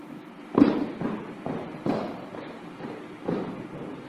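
Several irregular knocks and thumps over a quiet background, the loudest about a second in.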